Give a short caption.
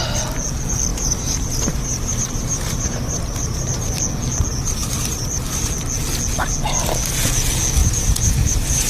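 Insects trilling steadily in one continuous high-pitched note, with close rustling and a few small clicks of hands handling a fish in grass.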